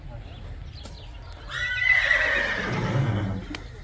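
A horse whinnies once, a single call of about two seconds that starts high and falls away with a lower sound near its end. The horses are restless because one of them has been led out of the stable.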